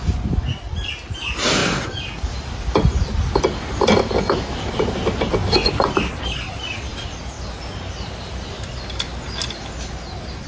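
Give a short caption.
Clicks and knocks of a scooter's CVT clutch and driven pulley assembly being handled on its shaft.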